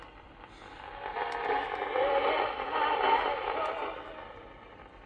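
Long-wave AM broadcast of Polish Radio Program 1 playing from the small speaker of a Unitra Eltra Donald MOT-763 pocket transistor radio. It is a voice over a steady hiss, thin-sounding with no deep bass or high treble. It swells in the middle and fades near the start and end, with a couple of faint clicks as the radio is handled.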